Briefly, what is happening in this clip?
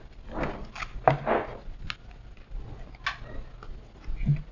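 Knife cutting and scraping the spines off a nopal cactus paddle, with irregular clicks and short scrapes against a cutting board.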